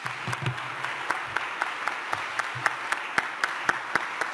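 Audience applauding: a steady patter of many hands, with a few louder, sharper single claps standing out.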